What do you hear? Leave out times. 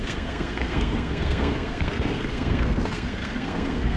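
Mountain bike riding fast down a dirt singletrack, with steady tyre noise over the trail and frequent sharp knocks as the bike hits bumps and roots.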